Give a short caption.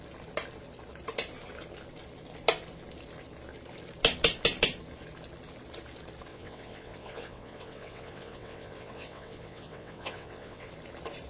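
Curry chicken simmering in a metal pot with a steady low bubbling, and a metal spoon clinking against the pot.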